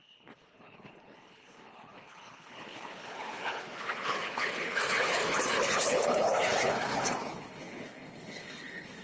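F-35C Lightning II jet engine coming in on approach: a high whine, then a rising roar that peaks about six and a half seconds in and falls off sharply about a second later.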